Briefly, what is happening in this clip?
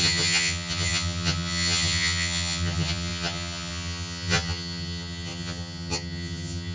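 A wrench working a fitting off the wire end of a submersible well pump motor: scattered metal clicks and scraping.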